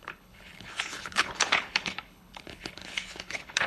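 Pages of a hardcover picture book being opened and turned by hand: irregular paper rustling and crinkling with a few sharper flicks.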